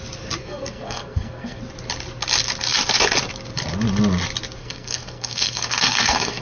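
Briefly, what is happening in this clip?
A trading-card hobby box being opened and its foil packs handled on a table: cardboard and wrapper knocks and clicks.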